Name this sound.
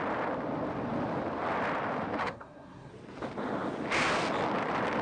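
wind noise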